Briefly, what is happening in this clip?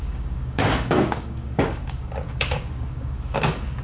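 Hand tools and 3D-printed nylon parts being handled: about half a dozen short knocks and clatters.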